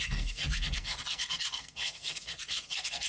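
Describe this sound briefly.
Nozzle tip of a liquid glue bottle dragging along cardstock as a line of glue is laid on a glue flap: a faint, fast scratchy scraping.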